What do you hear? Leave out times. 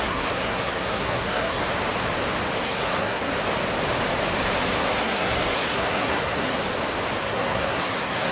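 Sea surf washing over rocks, a steady even hiss that swells gently now and then.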